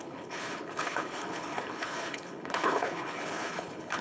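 A metal serving spoon folding arugula and chunks of potato salad in a plastic bowl: soft squishing and leaf rustle, with a few light clicks of the spoon against the bowl.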